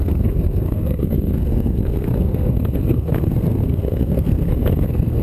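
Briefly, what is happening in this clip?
Steady low rumble of wind buffeting a motorcycle-mounted microphone, mixed with the engine and road noise of a touring motorcycle riding along a highway.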